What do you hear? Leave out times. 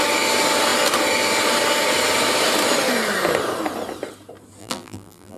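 Electric hand mixer running at a steady pitch, its beaters whipping cream and icing sugar in a stainless steel bowl.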